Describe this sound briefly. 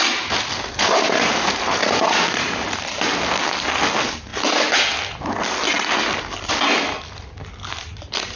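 Packing tape being pulled off the roll in ripping bursts and wrapped around a plastic-bag parcel, with the plastic crinkling under the hands. The bursts come on and off throughout.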